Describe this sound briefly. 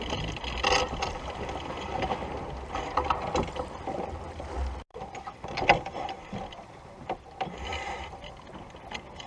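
Sailboat under way with wind rumbling on the microphone and water along the hull, broken by scattered clicks and knocks from the crew working the winches and lines.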